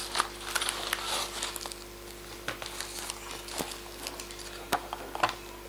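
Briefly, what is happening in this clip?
Thin plastic carrier bag rustling and crinkling in bursts as takeaway food is pulled out of it. Now and then there is a sharp knock as a foil-wrapped roll or an aluminium container is set on the table.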